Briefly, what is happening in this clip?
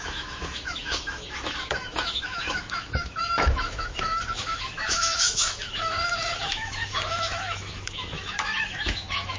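Two Amazon parrots feeding, giving soft, repeated clucking and chattering calls that waver in pitch, with a few sharp clicks scattered through.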